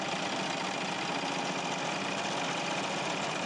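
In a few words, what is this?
serger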